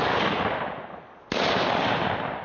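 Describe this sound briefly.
Three shotgun blasts at ducks in flight.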